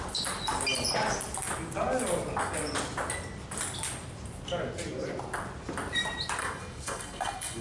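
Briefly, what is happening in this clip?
Table tennis rallies: plastic balls clicking off bats and tables in quick, irregular succession, from several tables at once, with voices in the background.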